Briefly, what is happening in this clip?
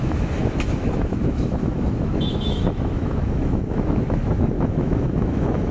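Steady low road rumble and wind buffeting the microphone from a moving vehicle, with passing city traffic around it.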